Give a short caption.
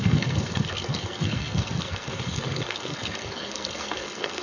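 A thin stream of water from a fountain spout pouring steadily into a stone trough, splashing and trickling.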